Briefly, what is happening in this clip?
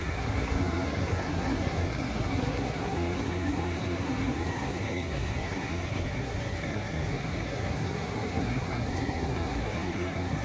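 Volvo EC350DL crawler excavator's diesel engine running steadily.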